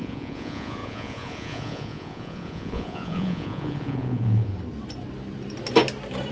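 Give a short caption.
10W hydraulic fork oil poured from a plastic bottle into a motorcycle fork tube, a faint trickle early on.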